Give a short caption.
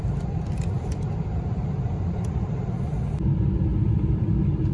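Steady, loud low rumble inside the cabin of a Boeing 777-300ER in flight.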